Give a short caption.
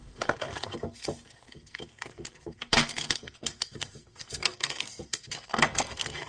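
Hands rummaging through a small box of cards and papers: a run of light clicks, taps and rustles.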